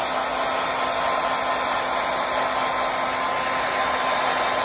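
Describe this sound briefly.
Blow dryer running steadily, a rush of air with a faint steady hum, blowing out a Moluccan cockatoo's feathers.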